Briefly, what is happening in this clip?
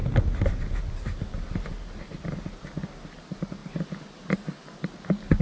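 Handling noise from a pole-mounted action camera being carried along a garden path.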